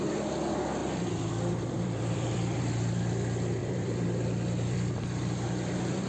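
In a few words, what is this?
engine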